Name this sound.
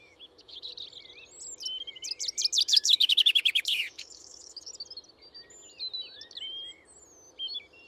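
songbird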